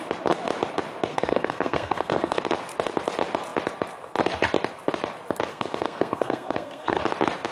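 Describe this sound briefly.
Daytime fireworks barrage: dense, rapid volleys of bangs from aerial shells bursting overhead.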